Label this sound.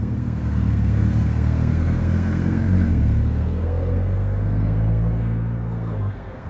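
car exhaust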